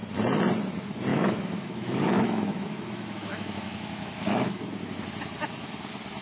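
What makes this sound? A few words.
truck engine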